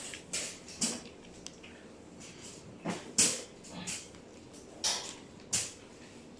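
A series of short rustles and rattles as a blanket is handled and laid into a black wire dog crate, with the crate's metal frame creaking and clinking.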